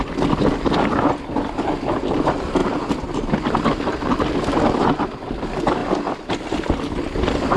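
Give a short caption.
Electric mountain bike riding down a dirt trail: tyres rolling over dirt, roots and stones, with a constant clatter of knocks and rattles from the bike as it hits bumps.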